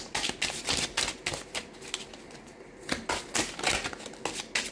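A deck of tarot cards being shuffled and handled: quick runs of card snaps and flicks, thickest in the first second and again from about three seconds in.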